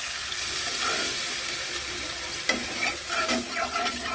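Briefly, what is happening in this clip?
Spice paste sizzling in a black iron kadai.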